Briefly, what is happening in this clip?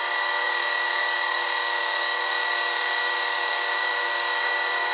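Small 12-volt electric oil pump switching on and running with a steady high whine as it pushes thick gear oil into the truck's axle. With a larger hose now fitted, it is pumping better and not struggling as hard.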